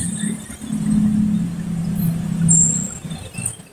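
Low, steady engine hum of a motor vehicle that swells about a second in and fades near the end, with a brief high squeak a little before the fade.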